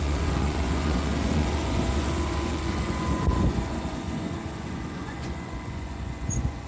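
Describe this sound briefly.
John Deere F935 front mower's engine running steadily while it works a front loader bucket.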